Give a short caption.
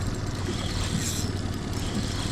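Boat's outboard motor running steadily at trolling speed, with scattered light clicks from a spinning reel as a hooked trout is played on a light rod.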